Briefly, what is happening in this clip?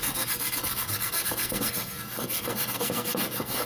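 A Norwex Spirinett scrubber with cleaning paste rubbing in quick back-and-forth strokes over a perforated metal pizza pan, scouring off years of baked-on grime.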